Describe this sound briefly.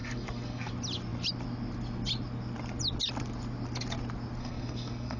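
Eurasian tree sparrows chirping: short, sharp chirps, some single and some in quick clusters.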